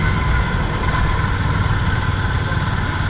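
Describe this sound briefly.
A vehicle's engine running steadily with road noise, heard from on board while it drives along a street.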